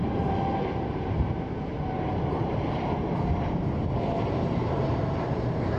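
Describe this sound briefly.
A Boeing 787 Dreamliner's jet engines at takeoff thrust as it climbs away after liftoff. It is a steady, loud roar with a whine that slides slowly down in pitch.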